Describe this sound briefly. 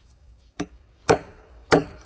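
Wood being chopped with a hand tool.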